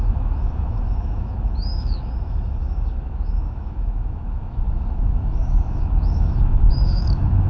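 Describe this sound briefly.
Small birds chirping.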